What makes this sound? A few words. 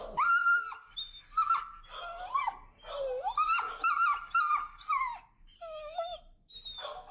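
dog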